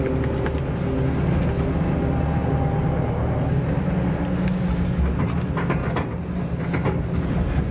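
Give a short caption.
Kato crawler excavator's diesel engine running steadily under working load, with scattered knocks from the machine working.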